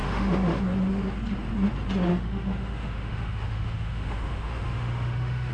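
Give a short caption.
Ford F-250's 6.0 Power Stroke diesel V8 running under load as the truck pushes snow with its Boss plow, the engine note rising and falling with the throttle. A constant noisy rush of the blade and snow lies under it.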